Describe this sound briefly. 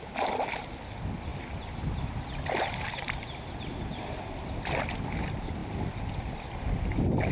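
A hooked pike thrashing at the water's surface off a kayak: about five separate splashes.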